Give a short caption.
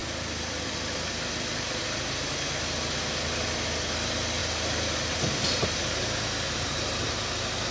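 Hyundai Tucson's diesel engine idling steadily, with a few sharp clicks.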